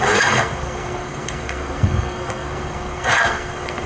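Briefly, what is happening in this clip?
Mini electric sewing machine test-stitching fabric.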